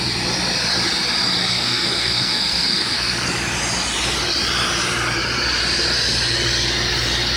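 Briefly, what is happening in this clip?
Bobst Mistral 110 folder-gluer running.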